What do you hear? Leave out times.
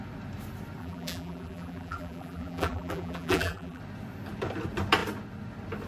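Several sharp clicks and knocks.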